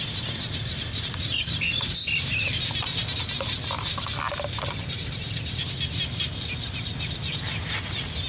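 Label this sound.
insects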